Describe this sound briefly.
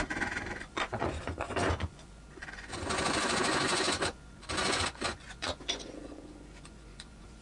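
Hand-tool work on wood.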